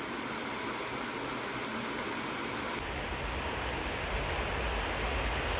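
Shallow creek water running over rocks: a steady, even rushing hiss. About halfway through, a low rumble joins it.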